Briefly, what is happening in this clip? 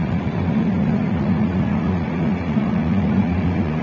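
Passenger train running along the line, heard from on board: a steady hum over continuous running noise, with a few sharp clicks from the track.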